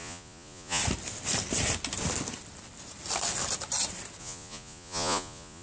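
Items and their plastic packaging being handled: short clicks and rustles in three brief spells, about half a second in, near the middle and near the end.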